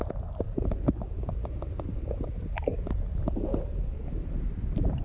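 Muffled low rumble and sloshing of lake water heard by a camera held underwater, with many scattered small clicks and knocks.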